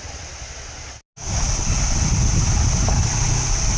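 About a second of faint steady background noise cuts off abruptly, and a modified off-road jeep's engine follows, running steadily as it crawls over a rocky trail, with a steady high hiss over it.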